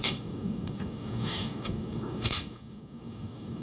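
JRP Kingfisher titanium-and-G10 custom folding knife being worked by hand. There is a light click from the blade just after the start. About two and a half seconds in comes a single sharp, loud click as the blade is flicked open and locks, after the detent releases.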